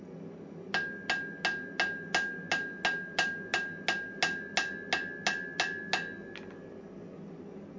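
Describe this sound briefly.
Hand hammer forging a glowing steel hammer-head blank on an anvil.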